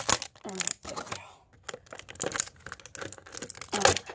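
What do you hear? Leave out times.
Clear plastic blister packaging crinkling and clicking in quick, irregular bursts as a Mega Bloks figure is pried out of its tray.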